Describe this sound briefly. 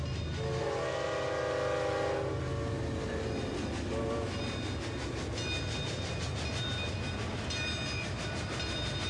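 A real train passing.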